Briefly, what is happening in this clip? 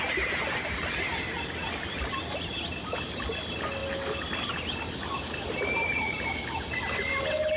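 Nature ambience of insects chirping, with scattered short calls.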